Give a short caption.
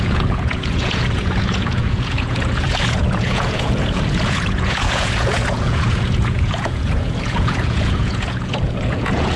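Wind buffeting the microphone and choppy ocean water splashing and lapping against a plastic kayak's hull, with a steady low rumble and irregular swishes.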